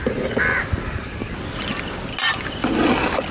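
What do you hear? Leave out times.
A metal ladle knocks and clinks sharply against the rim of a large metal cooking pot several times while rice is stirred in the water. Earlier there is a brief harsh bird call.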